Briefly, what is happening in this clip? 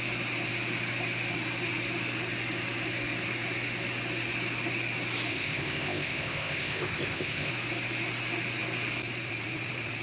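Steady mechanical hum of a Longer Ray 5 10 W diode laser engraver running an engraving job.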